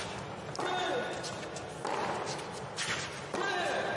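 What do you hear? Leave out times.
Tennis rally on an indoor hard court.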